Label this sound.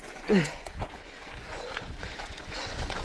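human voice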